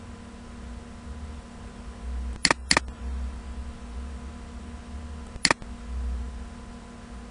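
Computer mouse button clicks: a quick double click about two and a half seconds in, then a single click near six seconds, over a steady low hum.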